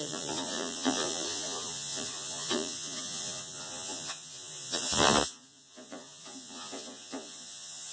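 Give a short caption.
Dosa batter sizzling in sesame oil on a hot black tawa, a steady hiss.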